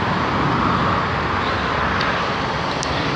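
Steady outdoor background noise, an even hum without a clear source, with a few faint clicks about two and a half seconds in.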